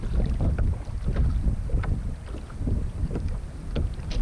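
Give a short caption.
Wind buffeting the microphone in a gusting low rumble, with small waves slapping irregularly against a sit-on-top kayak's hull.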